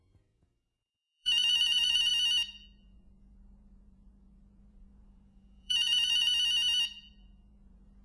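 Telephone bell ringing twice, each ring about a second long with a fast trill, the rings some four seconds apart, over a faint low hum.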